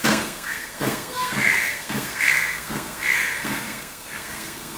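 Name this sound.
crow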